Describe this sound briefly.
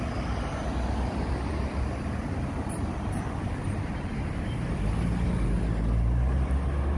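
Road traffic passing along a city street, a steady rush of cars and engines.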